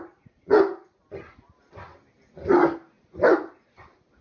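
A year-old Great Dane barking: four loud barks, one at the start, one just before a second in, then two close together a little after halfway, with softer short sounds between them.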